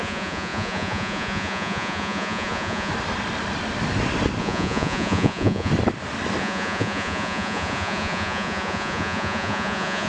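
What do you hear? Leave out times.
Loaded covered hopper cars of a CN potash freight train rolling past: a steady rumble of steel wheels on the rails with a low hum, broken now and then by single sharp clicks and bangs.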